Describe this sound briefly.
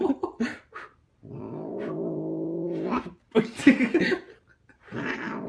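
Domestic cat yowling in a string of long, wavering calls while held on its back, with a man laughing in between.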